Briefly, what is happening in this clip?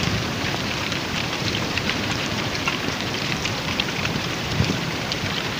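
Light rain falling, faint and steady, with many small scattered drop ticks.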